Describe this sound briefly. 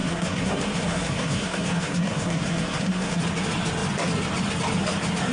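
A brand-new CG Marine 9.9 hp outboard motor running steadily at a raised idle during its break-in run.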